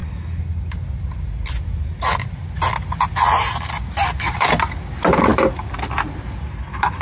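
Irregular plastic clicks, creaks and scrapes as a screwdriver pries at the tabs of a 2010 Honda Odyssey's fuel pump module and the pump is unclipped from its plastic housing. The loudest snaps come a little past halfway.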